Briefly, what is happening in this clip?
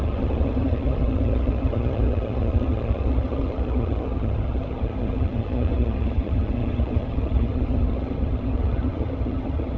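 Car ferry's engines humming steadily, heard from the open deck, with wind rushing over the microphone as a heavy low rumble.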